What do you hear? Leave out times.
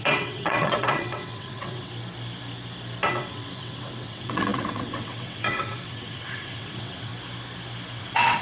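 Sliced red onions dropping into hot oil in a pot and being stirred with a silicone spatula: several knocks and clinks against the pot at irregular intervals.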